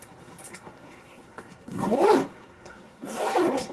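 The zipper of a carry bag being pulled shut in two quick strokes, about two seconds in and again near the end. Each pull is a short rasp whose pitch rises and falls as the slider speeds up and slows.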